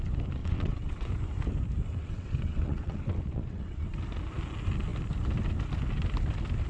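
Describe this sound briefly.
Mountain bike riding fast down a rough trail: wind rushing over the microphone, with tyre rumble and short rattles and clicks from the bike over bumps.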